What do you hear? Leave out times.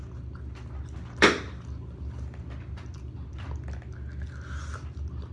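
Chewing and biting into sauce-covered fried chicken wings, with scattered small clicks over a steady low hum.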